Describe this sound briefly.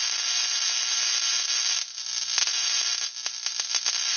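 High-voltage arc from an ignition coil, hissing and crackling between two copper electrodes. The coil driver has a 1 µF microwave-oven capacitor limiting its current to about 30 milliamps.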